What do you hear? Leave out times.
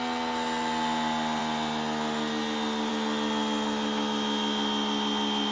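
Pressure washer pump running with a steady multi-toned whine.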